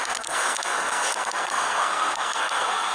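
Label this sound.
camera handling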